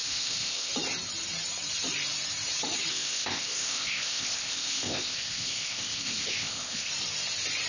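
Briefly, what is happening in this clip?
Whole river shrimp frying in hot oil in a wok: a steady sizzle with scattered sharp clicks and pops as the spatula stirs them.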